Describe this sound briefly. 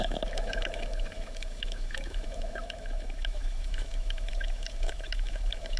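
Underwater ambience on a coral reef, heard through a camera held underwater.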